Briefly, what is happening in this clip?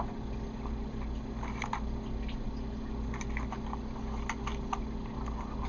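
Irregular clicks, taps and short rustles of a toy train and its packaging being handled during unboxing, over a steady low hum.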